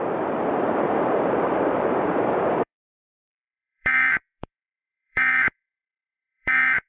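A hiss of static that swells slightly and cuts off suddenly about two and a half seconds in. After a second of silence come three short, identical warbling data bursts of Emergency Alert System SAME code, evenly spaced: the end-of-message signal.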